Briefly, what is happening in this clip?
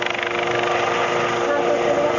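Kawasaki OH-1 twin-turboshaft helicopter flying low display passes: a steady turbine-and-rotor whine made of several stacked tones.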